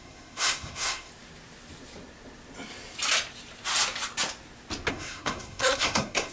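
Wooden boards being shifted and a one-handed trigger bar clamp being handled, giving short scraping and knocking noises. Near the end comes a quick run of clicks and knocks as the clamp is fitted and tightened onto the board.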